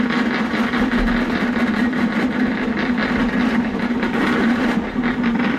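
Electric drain-cleaning machine running steadily, its snake cable spinning and rattling inside the sewer pipe as it clears a clogged main line. A steady hum under a rapid, continuous clatter.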